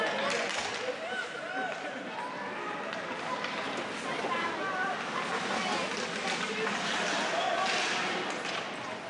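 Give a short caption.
Ice hockey game in an echoing rink: voices and shouts from players and spectators throughout, with repeated sharp clacks of sticks and puck against the ice and boards.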